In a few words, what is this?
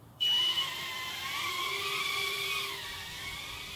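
quadcopter drone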